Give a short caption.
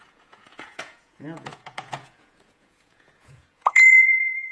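A large scalloped-circle craft punch being tested on paper. First the paper rustles as it is handled and fed into the punch.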